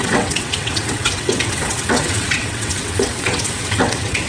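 Batter-coated quail pieces deep-frying in hot oil in a metal kadai: a steady sizzle with frequent crackling pops, and a metal slotted spoon knocking against the pan now and then as the pieces are turned.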